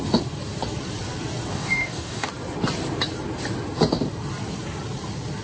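A gas wok burner running at full flame while noodles sizzle in the wok, with a metal ladle clanking and scraping against the wok about six times.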